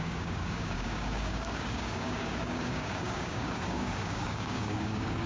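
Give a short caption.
Tyres hissing on a wet road as cars pass, while a Tosaden 600-type tram draws near.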